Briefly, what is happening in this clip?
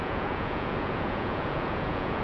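Wind rushing over the onboard camera's microphone on a Ritewing Mini Drak FPV flying wing in fast flight: a loud, steady noise with a faint steady hum under it.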